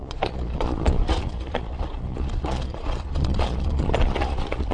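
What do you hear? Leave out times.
Mountain bike descending a rough dirt trail, with wind buffeting the microphone as a steady low rumble.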